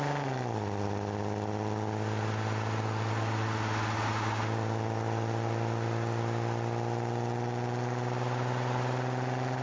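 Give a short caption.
Volkswagen Passat's 3.6 VR6 engine through a custom exhaust, driving.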